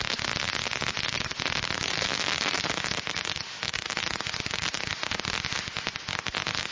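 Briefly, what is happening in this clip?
A 16,000-firecracker bandolier burning through, its firecrackers going off in a dense, unbroken rapid crackle.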